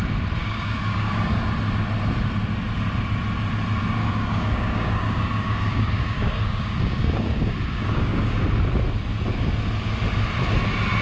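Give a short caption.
Tractor engine and harvesting machinery running steadily.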